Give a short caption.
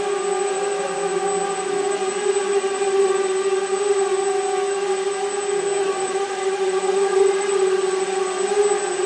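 Small quadcopter drone's electric motors and propellers running steadily in flight: a loud buzzing hum at one slightly wavering pitch with a stack of overtones, and a thin high whine above it.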